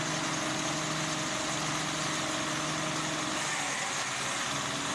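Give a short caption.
Single-cylinder diesel engine running steadily, driving a grass chopper that spins with nothing being fed in. The engine keeps an even, regular throb.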